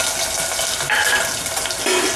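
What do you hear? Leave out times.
Chopped onions hit hot oil in a metal pot and sizzle loudly at once, the sizzle slowly fading as they fry.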